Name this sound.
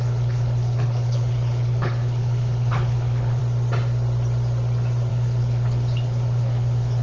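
hum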